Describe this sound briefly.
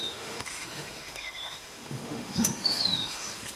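A bird calling repeatedly in the bush.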